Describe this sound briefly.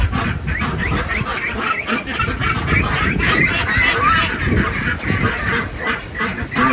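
A flock of domestic ducks quacking and chattering without a break, many calls overlapping, as they wait to be fed. A few dull low thumps come in now and then.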